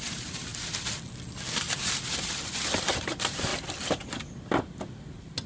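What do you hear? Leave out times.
Metal clinks and sharp knocks as a folding steel saw stand is taken out of its plastic bag and opened out, with plastic wrap rustling in between.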